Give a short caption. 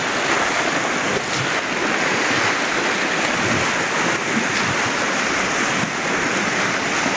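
Steady rushing of a shallow creek's current, mixed with the splashing of horses' legs as they wade through it.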